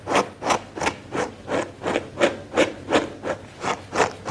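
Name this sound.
grooming brush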